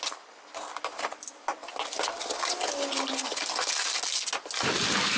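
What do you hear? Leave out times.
A cardboard shipping box cut open with a box cutter and its flaps pulled open, with tearing and rustling.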